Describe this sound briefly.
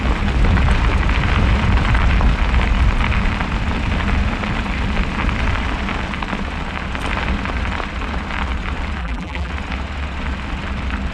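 Riding noise from a bicycle in snow.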